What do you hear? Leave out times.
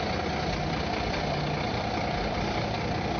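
Volvo FE fire engine's diesel engine running steadily at low revs.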